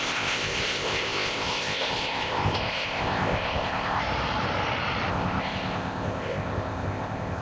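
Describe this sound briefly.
Twin turboprop engines of a de Havilland Dash 8-300 on final approach, loud and sweeping in tone as the aircraft passes close.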